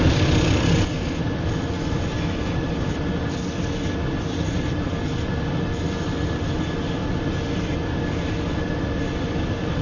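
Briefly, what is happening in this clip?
Shoe-repair finishing machine starting up and running, its 24-grit sanding belt grinding down the edge of a soft Birkenstock sole.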